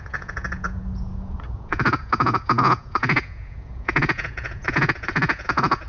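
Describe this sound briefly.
Mallard quacking.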